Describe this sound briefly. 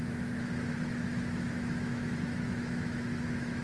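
Steady mechanical hum with a single constant low tone and an even hiss behind it, unchanging throughout.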